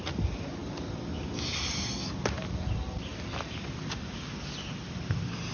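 A person climbing into a hammock slung from wooden construction braces: a brief rustle about two seconds in and a few light knocks, over a faint steady insect drone.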